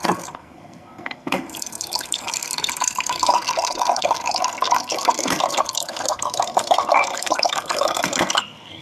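A thin stream of water from a Consul water purifier's spout pouring and splashing into a glass jar, then stopping about a second before the end.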